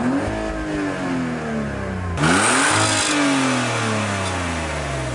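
BMW car engine revved twice while parked: each time the revs rise quickly and then fall away slowly, the second blip coming about two seconds in. The sound cuts off abruptly near the end.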